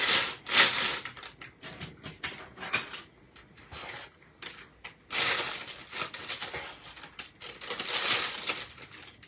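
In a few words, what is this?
plastic bag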